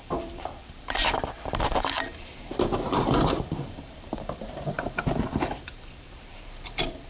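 Handling sounds: a sheet of skateboard grip tape and a cardboard box being picked up and moved on a tabletop, with irregular knocks and scrapes, the loudest about a second in and again about three seconds in.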